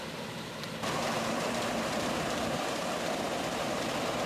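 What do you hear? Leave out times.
Combine harvesters running while harvesting rapeseed.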